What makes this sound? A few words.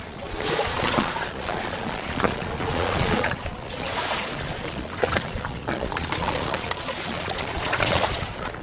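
sea waves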